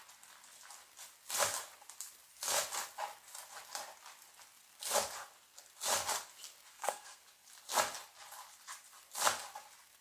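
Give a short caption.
Knife chopping bok choy on a cutting board.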